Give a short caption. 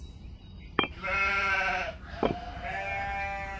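Bleating livestock.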